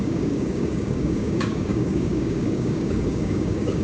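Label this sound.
cooking pot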